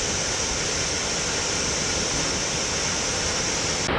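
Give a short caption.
Small jet engine of the MAGMA unmanned aircraft running at high power with rushing air.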